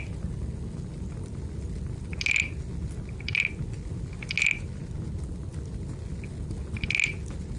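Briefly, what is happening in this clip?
Large wooden frog guiro.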